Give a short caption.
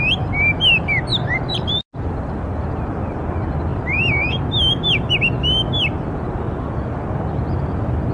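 Oriental magpie-robin singing.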